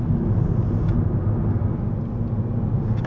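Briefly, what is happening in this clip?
VW Golf 7 1.5 TSI Evo's turbocharged four-cylinder petrol engine pulling under way, heard from inside the cabin over steady tyre and road rumble.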